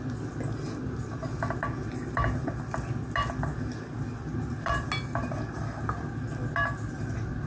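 Metal spoon clinking and scraping against steel kitchen utensils, a string of separate clinks each with a short ring, as the cooked masala is handled for grinding. A faint low hum runs underneath.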